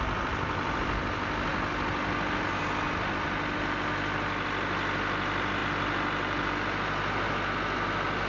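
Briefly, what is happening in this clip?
Kubota MX5400 tractor's four-cylinder diesel engine running steadily while it works its front-loader pallet forks.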